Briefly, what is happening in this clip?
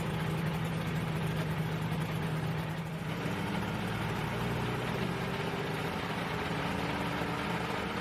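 Ultralight experimental helicopter's engine starting for its first run-up.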